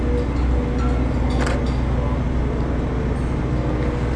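Steady low mechanical hum, with a single short metallic clink about one and a half seconds in.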